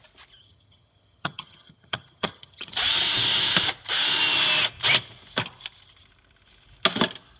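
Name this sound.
drill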